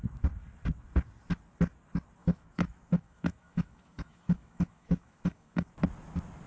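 Hand sledgehammer striking a rubber tractor tire over and over, a steady run of sharp thuds about three a second.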